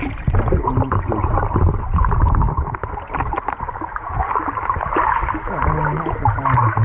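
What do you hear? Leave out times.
Muffled splashing and bubbling water around a swimmer, picked up by a camera in its waterproof housing on a snorkel mask, with irregular knocks and crackles and a low rumble.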